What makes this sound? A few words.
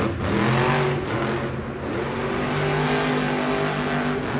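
monster truck engine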